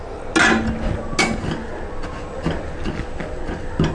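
Metal spatula scraping and clinking against a metal kadai while stirring cumin seeds frying in ghee. One louder scrape comes a little after half a second in and a sharp clink near a second and a half, then only faint light ticks.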